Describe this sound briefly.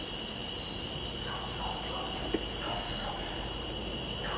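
Late-summer night insect chorus: crickets trilling in a steady, high-pitched, unbroken drone.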